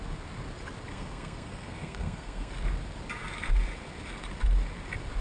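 Footsteps on gravel and rock, with two dull thumps about a second apart in the middle and a short crunch just before them.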